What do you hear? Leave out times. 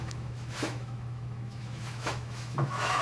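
Steel drywall knife scraping and smoothing joint compound across a drywall ceiling, feathering it out in short, irregular strokes, a few louder than the rest. A steady low hum lies underneath.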